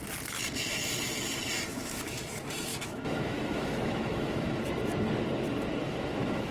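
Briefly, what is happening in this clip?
Interior running noise of a JR Central 313 series electric train.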